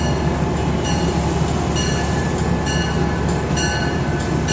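Locomotive bell on a Metro-North P32 diesel ringing steadily, about one strike a second, as the train stands at the platform. A brief burst of hiss comes right at the start.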